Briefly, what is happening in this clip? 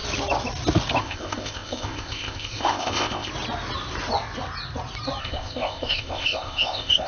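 A crowd of newly hatched domestic ducklings peeping without pause, many short high-pitched chirps overlapping.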